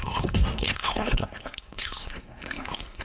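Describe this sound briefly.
Close-miked chewing and loud wet mouth smacking on a soft, sugar-dusted fried quark ball, with bites and lip smacks coming in quick, irregular succession.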